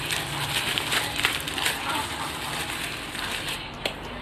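Thin plastic courier bag crinkling and crackling as hands pull and tear at it to open it; the crackling dies down near the end, with one sharp click.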